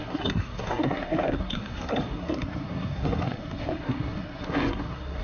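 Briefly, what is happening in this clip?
Marin San Quentin 1 mountain bike being pedalled up a dirt track: a steady low rumble of tyres and wind on the microphone, with scattered knocks and clicks from the bike rattling over the rough ground.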